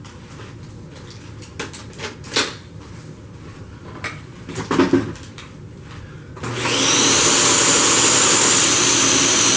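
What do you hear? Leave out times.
A couple of knocks.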